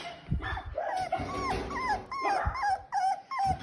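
Puppies whining in a quick run of short, high, wavering calls, about three or four a second, starting about a second in, with a few soft thumps among them.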